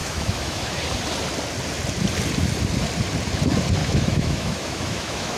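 Small sea waves washing around rocks in shallow water, with wind gusting on the microphone.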